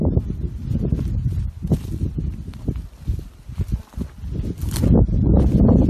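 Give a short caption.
Wind buffeting the microphone as a low, uneven rumble, with rustling and scuffing in dry sagebrush as the camera moves.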